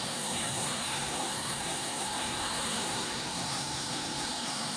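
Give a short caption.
Hot air rework station blowing a steady hiss of hot air onto a circuit board to melt flux and solder paste; the hiss changes in tone a few times.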